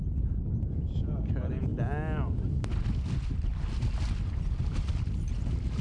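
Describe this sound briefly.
A duck call blown in quick runs of loud mallard quacks.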